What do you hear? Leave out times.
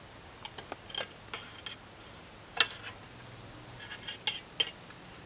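Metal tongs and a fork clinking against a wire grill grate and a metal bowl as grilled pork chops are lifted off a campfire grill: a string of light clicks.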